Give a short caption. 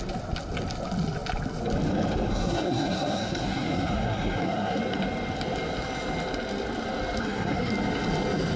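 Underwater sound picked up through a diving camera's housing: a muffled, hissing water noise with the bubbling of scuba divers' exhaled air.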